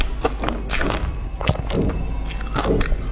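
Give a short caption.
Close-miked chewing of a soft cake coated in pork floss and seaweed: many quick wet mouth clicks and lip smacks.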